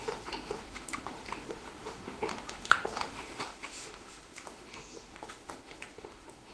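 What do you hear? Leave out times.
Close-miked chewing of a mouthful of spicy seblak: wet smacking and clicking mouth noises.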